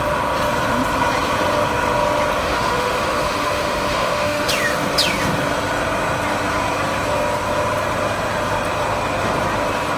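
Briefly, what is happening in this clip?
Stretch film casting line running: a steady machine hum with several held tones.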